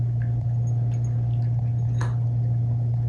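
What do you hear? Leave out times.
Several cats eating from glass bowls: faint chewing and scattered small clinks of food against the bowls, over a steady low hum.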